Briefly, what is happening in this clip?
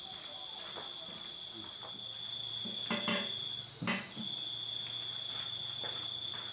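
Insects chirping: a steady high-pitched drone.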